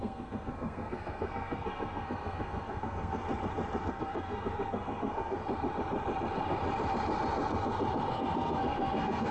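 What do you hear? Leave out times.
BR Standard Class 4 4-6-0 steam locomotive No. 75027, in its original single-chimney form, working a freight train.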